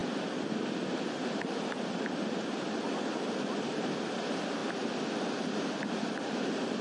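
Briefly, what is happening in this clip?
Small surf breaking and washing up over a flat sandy beach: a steady, even rushing of waves.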